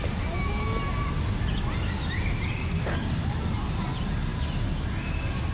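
Scattered bird chirps and short whistled calls over a steady low rumble, with a faint click about three seconds in.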